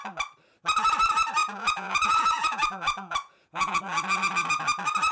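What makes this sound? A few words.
goose call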